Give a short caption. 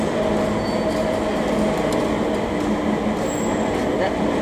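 Isuzu 3AD1 three-cylinder diesel engine running steadily.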